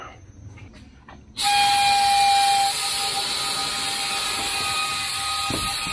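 Harbor Freight gravity-feed paint spray gun spraying: a loud rush of compressed air with a steady whistling tone over it, starting about one and a half seconds in and cutting off sharply about five seconds later.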